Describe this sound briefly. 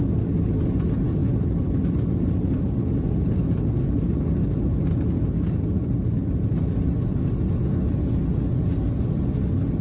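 Steady, unchanging low rumble of an airliner's engines and airflow, heard inside the cabin.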